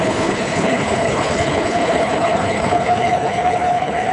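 H5 series Shinkansen train pulling out under power, with steady running noise from the wheels on the rails. Over it runs a whine from the traction motors that climbs slowly in pitch as the train gathers speed.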